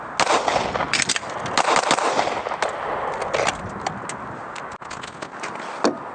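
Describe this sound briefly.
9mm Shadow Systems DR920 pistol firing.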